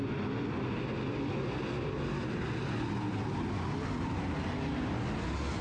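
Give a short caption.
A field of DIRTcar UMP Modified race cars' V8 engines running around a dirt oval, a continuous loud engine sound that swells several times as cars come by.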